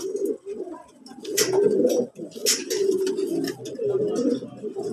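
Racing pigeons cooing, several low wavering calls overlapping, with a few sharp clicks among them.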